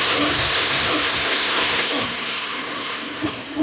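Chicken broth poured into a hot butter-and-flour roux in a stainless steel pot, hissing loudly in a burst of steam. The hiss is strongest at first and dies away over the last couple of seconds.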